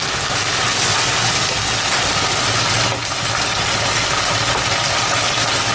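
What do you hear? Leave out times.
Canned tuna, onion and garlic sizzling in butter in a non-stick wok, with a wooden spatula stirring and scraping as the tuna is broken up.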